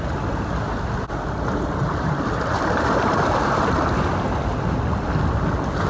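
Ocean water washing in with the incoming tide, mixed with wind rumbling on the microphone; the wash swells about two and a half seconds in.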